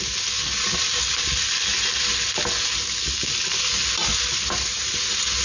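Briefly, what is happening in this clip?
Shredded red cabbage and onion sizzling in oil in a stainless-steel pot while a wooden spoon stirs them, with scattered knocks and scrapes of the spoon against the pot.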